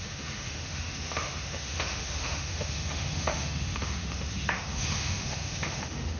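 Chicken frying on a flat street-stall griddle (tawa), sizzling steadily, with a metal spatula clinking and scraping against the griddle and a steel bowl a dozen or so times.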